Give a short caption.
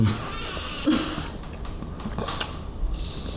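People chewing burgers close to the microphone: scattered wet mouth clicks and smacks.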